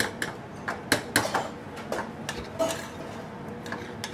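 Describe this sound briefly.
Metal spoon stirring thick cuttlefish ragu in a small stainless steel saucepan, clinking and scraping against the pan in many irregular clicks, over a steady kitchen hum. The ragu is reducing over a gas flame.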